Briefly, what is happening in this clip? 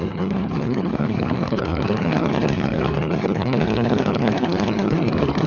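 Ariane 5 rocket at liftoff: the loud, continuous rumble and crackle of its two solid rocket boosters and Vulcain 2 main engine.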